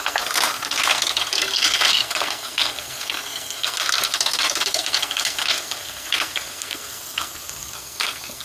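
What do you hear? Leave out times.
Lego Great Ball Contraption tower module running: small plastic balls and Lego parts clattering and clicking rapidly. The rattling comes in busy spells that die down several times to a quieter ticking.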